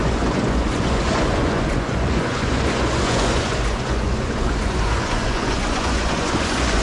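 Wind buffeting the microphone in irregular low gusts over the steady wash of sea waves.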